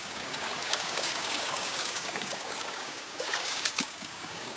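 Shallow water lapping and trickling against the aluminium hull of a small boat, with a few light knocks and clicks scattered through it.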